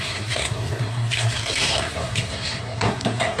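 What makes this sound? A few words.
pouring water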